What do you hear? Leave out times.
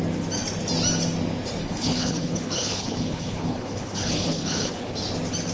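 Zebra finches calling: many short, nasal beeping calls, scattered and overlapping.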